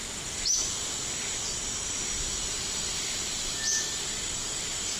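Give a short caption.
Steady high-pitched insect chorus.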